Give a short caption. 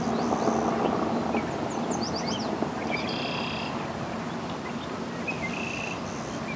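Outdoor ambience: a steady low hum over background noise, with small birds chirping in short, quick high-pitched series now and then.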